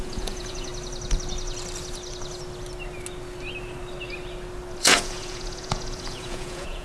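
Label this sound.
bow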